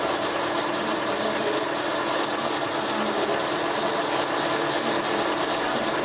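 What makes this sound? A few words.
metal lathe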